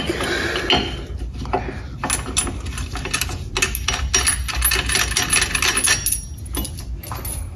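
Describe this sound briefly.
Small metal parts clicking and clinking in short, irregular bursts as a sway bar end link and its bolt hardware are handled and fitted to the bracket.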